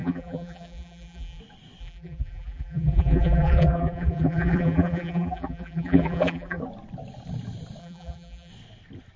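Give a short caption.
A scuba diver breathing through a regulator underwater.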